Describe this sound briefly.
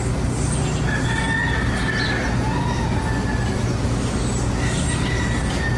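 Several roosters crowing back and forth from different distances, the earlier crows faint and far off.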